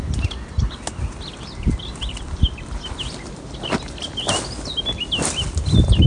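Small birds chirping and singing in quick short phrases throughout, over low thumps and brief rustles of someone working at the tent close to the microphone. The thumps get louder near the end.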